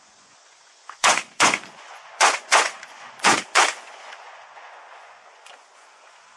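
Heckler & Koch MR556 rifle in 5.56 mm firing six shots, in three quick pairs about a second apart: a double tap on each target.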